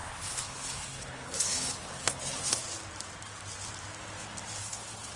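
Footsteps crunching through dry leaf litter and brush, with a few sharp twig snaps about one and a half to two and a half seconds in.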